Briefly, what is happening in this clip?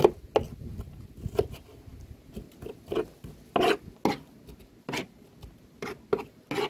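Knife chopping red onion on a cutting board: irregular, rapid sharp taps of the blade, with some scraping as the chopped pieces are pushed together and scooped up.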